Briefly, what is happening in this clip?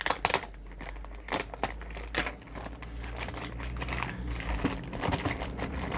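Clear plastic bag crinkling and rustling as hands work it open and pull out a set of rubber drum coupling bushes.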